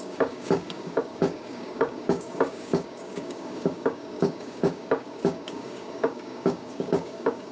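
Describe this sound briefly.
Hands mixing and working soft dough in a stainless steel bowl, the bowl knocking on the wooden tabletop.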